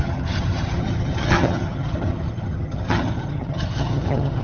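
A concrete mixer running with a steady low hum while concrete is mixed, with several sharp scraping clatters over it, the loudest about one and a half seconds in.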